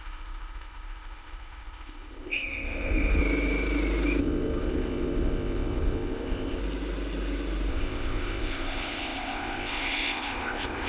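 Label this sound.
kart engine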